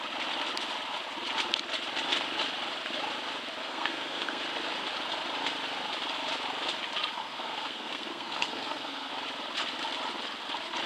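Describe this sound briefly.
Dirt bike riding down a rough, rocky trail: a steady noisy rush of engine, wind and tyres, peppered with many small clicks and knocks from the rocks, broken by a few abrupt drop-outs.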